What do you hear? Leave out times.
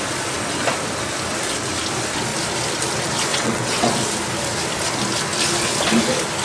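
Oil in a deep fryer sizzling steadily, with a few sharp knocks and clinks of utensils.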